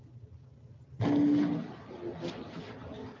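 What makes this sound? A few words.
burst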